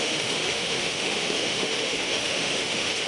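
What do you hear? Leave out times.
Heavy downpour of rain, a loud, steady hiss of rain hitting wet pavement and tables.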